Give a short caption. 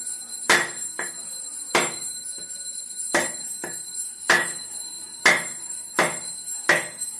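A stone pestle hammering the back of a knife blade wedged into a turtle's shell to split it open.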